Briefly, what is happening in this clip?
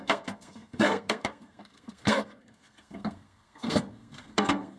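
Sheet-metal strip scraping against the rim of a hole in a steel tube as it is pulled through with locking pliers, in several short, separate bursts.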